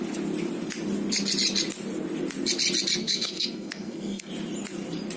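Caged prinia (ciblek sawah) singing in short, fast, buzzy bursts, once about one and a half seconds in and again about two and a half seconds in, with sharp clicks scattered between them.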